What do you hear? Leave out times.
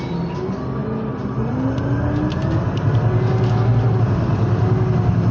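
Scania CityWide LF 18 articulated natural-gas bus heard from inside the cabin while driving.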